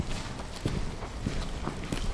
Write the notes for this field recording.
walk inside the tunel, former railway tunel, recently open for bikers and walkers.